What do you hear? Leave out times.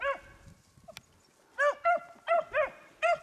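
A pack of beagles baying as they run a rabbit's scent trail.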